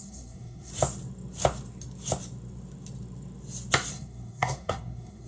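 Chef's knife slicing a tomato on a wooden cutting board: slow, unevenly spaced knocks of the blade meeting the board, about eight in all.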